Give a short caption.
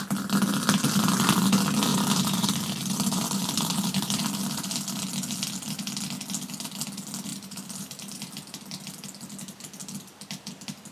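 Beer foam fizzing as it wells up out of a freshly full-opened Asahi Super Dry Nama Jokki can. The fizz fades into sparse crackling and popping as the bubbles burst.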